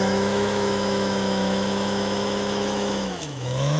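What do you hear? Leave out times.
Caterpillar D6R XL bulldozer's diesel engine running hard.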